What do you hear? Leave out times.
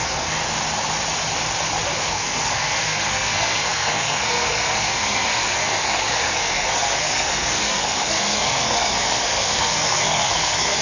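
Water from a backyard pool's waterfall spilling down brick steps into the pool: a steady, unbroken splashing rush.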